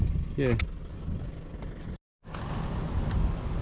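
Wind buffeting a handheld camera's microphone, an uneven low rumble, with a short total dropout about halfway through.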